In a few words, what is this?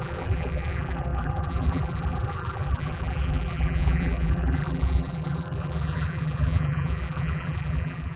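diesel locomotive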